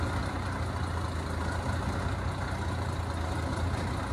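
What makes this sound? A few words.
diesel locomotive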